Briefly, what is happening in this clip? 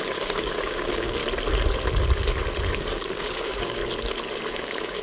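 Water being poured into a large aluminium pot of curry, a steady splashing pour into the liquid.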